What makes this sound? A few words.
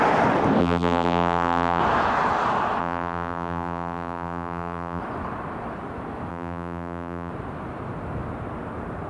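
jet airliner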